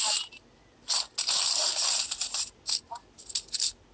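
Loud scraping, hissing noise on a handheld phone's microphone, in two stretches of about half a second and one and a half seconds, followed by a run of short clicks.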